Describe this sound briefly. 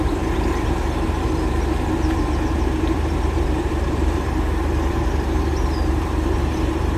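Steady low hum of a Southeastern Electrostar electric multiple unit standing at the crossing.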